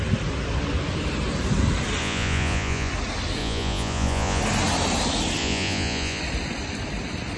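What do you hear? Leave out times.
A car passing close on a wet street.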